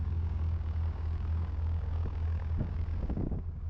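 Single-engine propeller plane's piston engine running on the ground, a steady low drone with propeller noise. A few knocks and rustles near the end.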